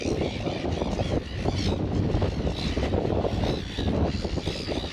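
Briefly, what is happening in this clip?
Wind rumbling on the microphone, with a chorus of gulls calling.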